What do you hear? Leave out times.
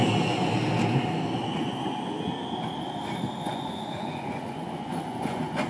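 Alstom Citadis electric tram pulling away from a stop.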